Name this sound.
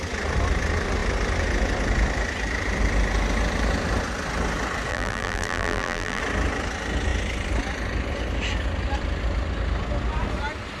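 chainsaw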